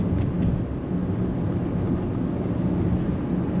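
Steady road and wind noise heard inside the cabin of a Hyundai Tucson plug-in hybrid cruising at highway speed, with a constant low rumble.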